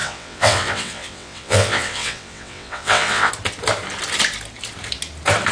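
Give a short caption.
Metal tongs stirring and turning raw chicken drumsticks in a bowl of soy-sauce and vinegar marinade.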